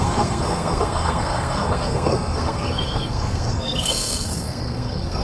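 Marsh ambience: insects chirping in a steady pulsing rhythm, with a few short bird calls about two and a half to three and a half seconds in. A single sharp click near the end is the loudest sound.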